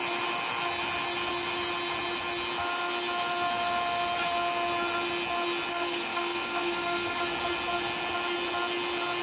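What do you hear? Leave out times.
Rotary tool with a ball-shaped burr grinding a knot out of a wooden board: a steady motor whine over the hiss of the burr cutting wood.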